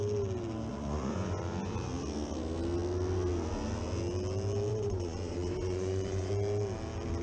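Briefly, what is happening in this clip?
Yamaha R25 249 cc parallel-twin racing engine at full race pace, heard from on board: it revs up through the gears.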